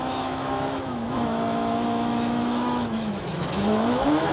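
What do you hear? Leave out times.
The Cosworth BDA twin-cam four-cylinder engine of a Ford Escort RS 2000 rally car, hard on the throttle on a gravel stage, heard from inside the cabin. The revs keep rising and falling with lifts and gear changes, over steady tyre and gravel noise.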